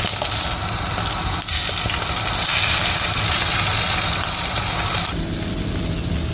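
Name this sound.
frying egg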